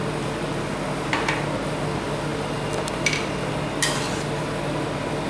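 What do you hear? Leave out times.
Steel spatulas, a ceramic plate and tongs knocking and clinking on the frozen steel pan of a rolled-ice-cream cold plate: about ten sharp knocks spread out.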